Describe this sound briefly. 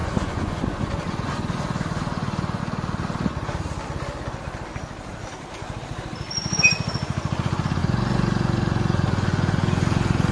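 Motorcycle running on the move, with wind and road noise.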